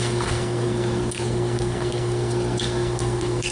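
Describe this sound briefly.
Mussel shells being handled and pried apart to get at the meat.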